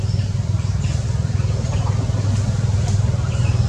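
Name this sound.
background noise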